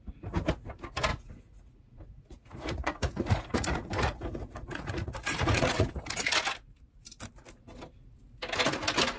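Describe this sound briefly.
Irregular clicking, tapping and rustling as hands fit a liquid cooler's radiator and fan into a PC case, plastic and metal parts knocking together.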